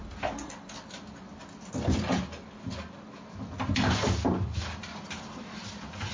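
A cat jumping onto the top of an open wooden door: a series of knocks and thumps as it hits, scrambles on and moves about on the door. The loudest knocks come about three and a half seconds in, with another thump near the end.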